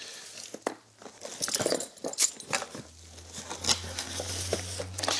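Hands rummaging through a cardboard box of gear: items clicking, knocking and rustling against each other. A low steady hum comes in about halfway through.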